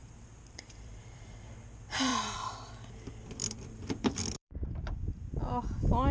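Small clicks and clinks of hand tools and metal fasteners being handled at a car's front wheel arch while removing the arch trim bolts, with a short vocal sound about two seconds in. After an abrupt cut near the end, louder wind rumble on the microphone.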